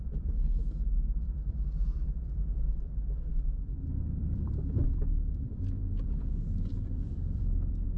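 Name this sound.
jeep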